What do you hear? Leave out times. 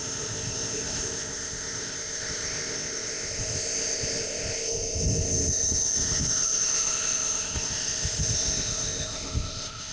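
E-flite Blade 450 3D electric RC helicopter in flight: the steady high whine of its brushless motor and rotor drive.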